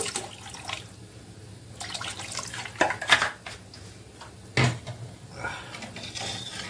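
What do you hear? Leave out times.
Water poured into a steel kadai of curry masala, and a steel spatula scraping and knocking against the pan as the gravy is stirred, with several sharp metal clinks.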